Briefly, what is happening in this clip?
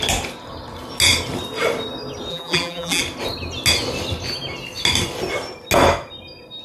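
Stainless-steel wire potato masher mashing boiled potatoes in a ceramic bowl.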